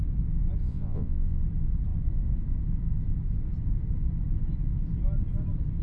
inside the shinkhansen train - coming from tokio - direction takasaki - recorded at and for the world listening day sunday the 18th of july2010
international city scapes - social ambiences and topographic field recordings